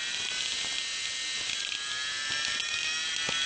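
Sticky boilie dough squelching and crackling in irregular clicks as gloved hands squeeze and knead it in a plastic mixing bowl. A faint high whine slowly rises in pitch underneath.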